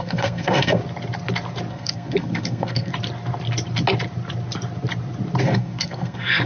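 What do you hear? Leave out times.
Close-up eating sounds: chewing pork-bone soup meat and rice, with chopsticks clicking and scraping on the bowls in short irregular bursts.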